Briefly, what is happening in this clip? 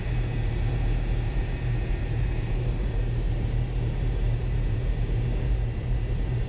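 McDonnell Douglas MD-82's rear-mounted Pratt & Whitney JT8D turbofan running steadily at low taxi power before takeoff, heard inside the cabin right beside the engine: a constant low hum with several steady high whining tones over it.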